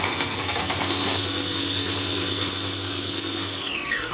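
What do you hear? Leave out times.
High-speed electric power-tool motor.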